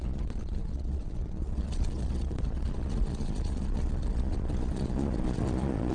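Cabin noise inside a Ryanair Boeing 737 rolling out on the runway just after landing: a heavy, steady rumble from the engines and the runway, with light cabin rattles on top. The sound cuts off abruptly near the end.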